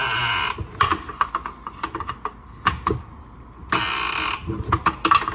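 Hands handling the plastic filter housings of a reverse osmosis unit: two brief rubbing sounds of hand or plastic against plastic, with scattered light clicks and taps.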